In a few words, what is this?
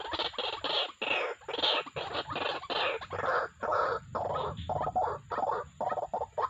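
waterhen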